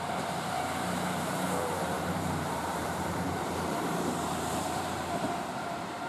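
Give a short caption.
JR Rapid Mie diesel railcar passing directly below, its engine and wheels giving a steady low hum and rumble.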